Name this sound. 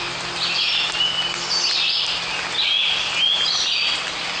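chirping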